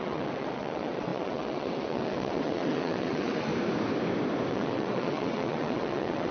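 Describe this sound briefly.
Ocean surf breaking and washing up a sandy beach in shallow foam, a steady rush of water.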